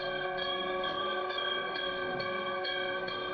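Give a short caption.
Iron electric-bell level-crossing alarm ringing with fast, evenly repeated strikes, its several ringing tones sustained throughout.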